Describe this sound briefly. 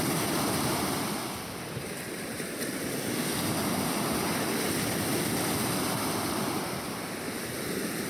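Small waves breaking and washing up on a beach.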